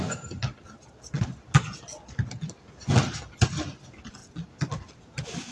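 Basketball game in play on an outdoor hard court: scattered thuds and scuffs from the ball and the players' shoes, with louder scuffing flurries near the start, about two and a half seconds in and near the end.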